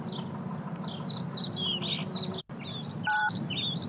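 Small birds chirping busily. Near the end, one loud two-tone mobile-phone keypad beep as the first digit, the 9, of 911 is pressed.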